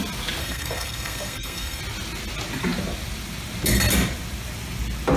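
Meat strips sizzling faintly in a frying pan as a little cooking oil is poured over them. About four seconds in, a plastic oil bottle is set down in a stainless-steel sink with a loud knock, followed by a smaller knock near the end.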